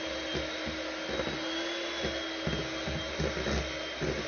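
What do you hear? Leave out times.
Electric hand mixer running steadily with a high whine as its beaters churn thick cream cheese batter, knocking irregularly against the stainless steel bowl.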